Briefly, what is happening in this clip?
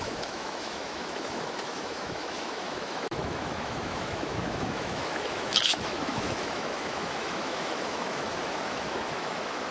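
Inflatable kayak on a river.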